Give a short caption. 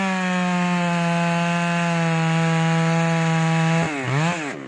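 Chainsaw cutting into the trunk of a lodgepole pine.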